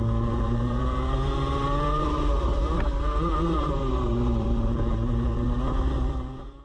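Racing kart engine heard from an onboard camera, running hard. Its pitch drops as it slows for a corner about two and a half seconds in, climbs again, then sags once more before the sound fades out near the end.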